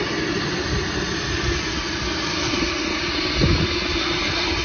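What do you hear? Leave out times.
The model turbine engine of a BVM 1/5-scale F-16 jet in flight gives a steady jet rush. Wind buffets the microphone.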